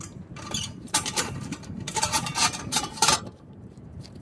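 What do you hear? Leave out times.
Propane tanks being disconnected and lifted off a travel trailer's tongue: repeated metal clinks, jingles and scrapes from the tank valves, regulator fittings and hold-down, over a low rumble.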